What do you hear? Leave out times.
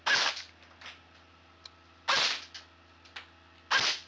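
Cyma CM.042S AK-47S airsoft electric gun, fitted with a 120 spring, firing single shots into a chronograph.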